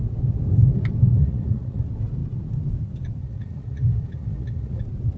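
Steady low rumble of engine and road noise inside the cabin of a Maruti Suzuki Vitara Brezza rolling slowly in heavy traffic, with a few faint clicks. Near the end a vehicle horn sounds two short beeps.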